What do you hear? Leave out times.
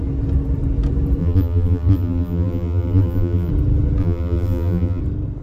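Jeep Wrangler Unlimited driving on a snow-covered road, heard from inside the cabin.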